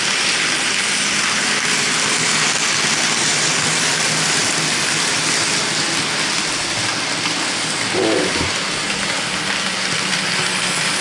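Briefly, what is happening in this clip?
Kato N scale GE ES44AC model locomotive pulling coal hoppers around the track: a steady, hiss-like rattle of the small wheels on the rails with a faint motor hum.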